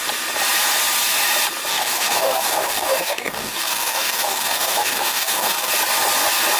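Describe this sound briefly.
Woodshop power tools and dust extraction running steadily, edited together from several clips.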